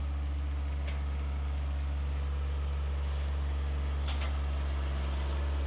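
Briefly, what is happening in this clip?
John Deere 1023E sub-compact tractor's three-cylinder diesel engine running steadily under work.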